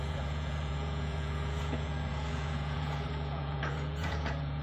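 Hitachi Zaxis 48U mini excavator's diesel engine running steadily under load while the arm digs and lifts soil, with a few short knocks of the bucket about four seconds in.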